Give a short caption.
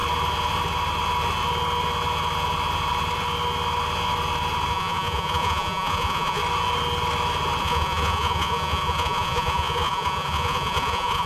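Mini mill's spindle motor whining steadily while an end mill cuts a quarter-inch-deep slot through Delrin plastic, cutting smoothly without bogging down.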